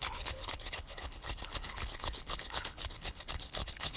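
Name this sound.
fish scaling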